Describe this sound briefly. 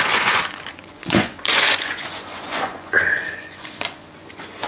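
Plastic packaging bag crinkling and rustling as an accessory is pulled out and unwrapped.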